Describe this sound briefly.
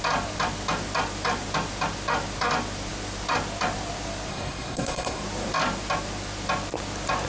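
Floppy drive reading a Deluxe Paint III disk.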